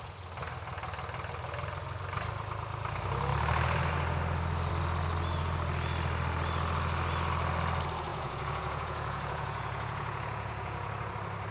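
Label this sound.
tractor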